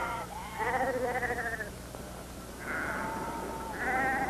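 A flock of sheep bleating faintly, several wavering calls overlapping, with a short lull about halfway through.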